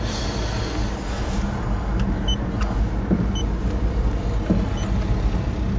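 A paint thickness gauge gives several short high beeps about a second apart as readings are taken on the car's body panels. Under it runs a steady low rumble.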